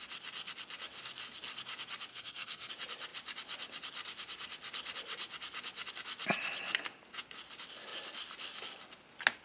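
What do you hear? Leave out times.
Toothbrush scrubbing a small brass locomotive-model truck with cream cleanser to remove tarnish.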